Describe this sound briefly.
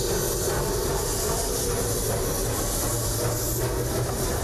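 Mocănița narrow-gauge steam locomotive letting off a steady hiss of steam, with a steady drone and low rumble underneath.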